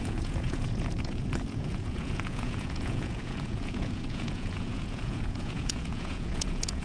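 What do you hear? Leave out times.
Wind rumbling on the microphone together with mountain-bike tyres rolling over cracked pavement and gravel on a climb.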